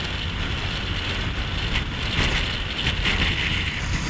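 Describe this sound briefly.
Wind rushing over the microphone of an action camera on a moving motorcycle, with road and engine rumble beneath.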